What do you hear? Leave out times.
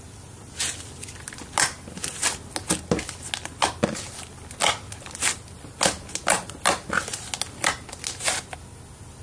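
Thick slime being squeezed and poked by hand, giving irregular sharp pops and clicks as air pockets in it burst.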